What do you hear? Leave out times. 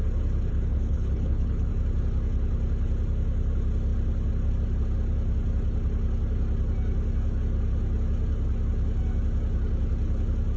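Steady low rumble inside a log truck's cab while the truck is being loaded.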